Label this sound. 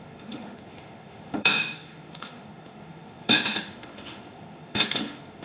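spoon and bowl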